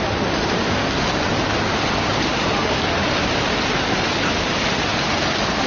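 A fountain's water jets splashing steadily into the basin, a constant rushing hiss.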